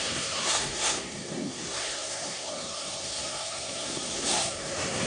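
Brushless motors and propellers of a 250-size FPV racing quadcopter running with a steady high whine. The pitch sweeps up and back down with quick throttle punches twice about half a second in and once near the end.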